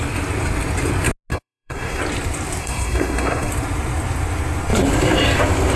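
Kaara vada (rice-and-lentil fritters) frying in hot oil in a steel kadai, the oil sizzling steadily. The sound drops out completely for about half a second around one and a half seconds in, comes back louder and fades, and a sharp knock comes near the end.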